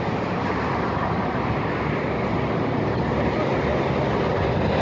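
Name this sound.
outdoor ambience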